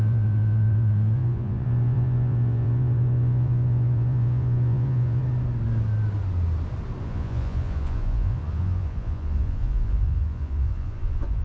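Boat's outboard motor running under way: a steady hum that steps up slightly in pitch about a second in, then falls away about six seconds in, leaving a rough low rumble.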